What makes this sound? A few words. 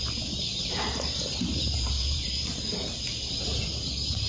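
quail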